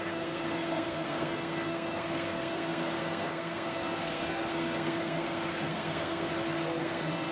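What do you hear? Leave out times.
CNC milling machine running.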